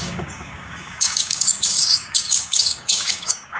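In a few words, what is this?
baby monkey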